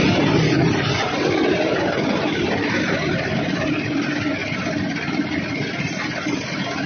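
Air-fed paint spray gun hissing as it sprays paint, over the steady drone of a running air compressor.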